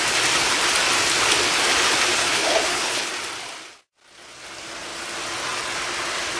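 Steady rain falling during a thunderstorm, an even hiss of rain on the street. It fades away about three and a half seconds in, drops to silence for a moment, then fades back in.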